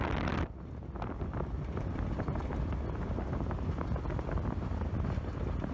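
Wind buffeting the microphone in a moving vehicle, over a steady low rumble; the higher hiss cuts out suddenly under half a second in, leaving mainly the low rumble.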